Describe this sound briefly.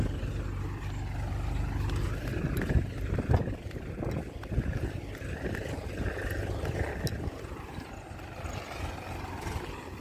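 Powertrac Euro 50 diesel tractor engine running under load while it pulls a cultivator through field soil.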